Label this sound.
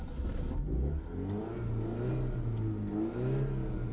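car engine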